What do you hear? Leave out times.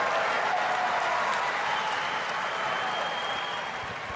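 A tennis ball is struck by rackets and bounces on a hard court in a short rally, a few sharp hits.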